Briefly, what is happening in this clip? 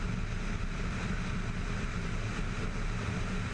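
Ferrari F430's V8 engine running at track speed, heard through heavy wind rush on a camera mounted on the car's front wing.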